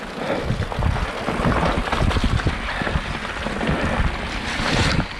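Nukeproof Giga mountain bike ridden down a rough, wet trail: wind rushing over the camera's microphone, with the bike knocking and rattling over bumps.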